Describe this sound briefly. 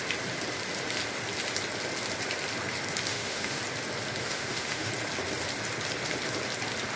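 Heavy rain falling steadily: a dense, even hiss with many close drop ticks as it hits leaves and ground.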